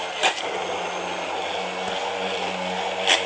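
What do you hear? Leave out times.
Braun hand-held stick blender running steadily while it blends a creamy liquid in a plastic beaker, with two brief sharp clicks.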